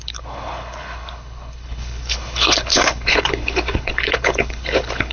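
Close-miked eating sounds: biting into and chewing a large spicy braised abalone with bean sprouts. After about two seconds of near quiet, a fast, uneven run of sharp clicks sets in and keeps going.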